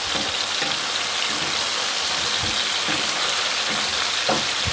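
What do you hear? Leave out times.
White button mushrooms sizzling steadily in butter and olive oil in a frying pan over high heat, with a few light knocks from a wooden spatula stirring them.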